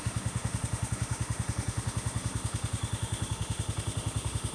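Wooden tour boat's engine running steadily under way, a low, fast, even pulsing.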